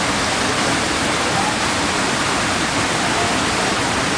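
Steady rush of running water from a stream, an even hiss with no breaks.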